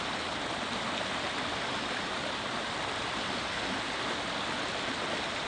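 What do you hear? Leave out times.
Running water, a steady even rush.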